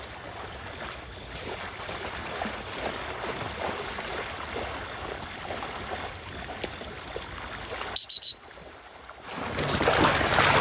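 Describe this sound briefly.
Wading through shallow marsh floodwater.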